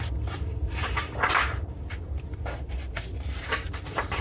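Paper pages of a book rustling as they are handled and turned: several short swishes, the loudest about one and a half seconds in, over a steady low hum.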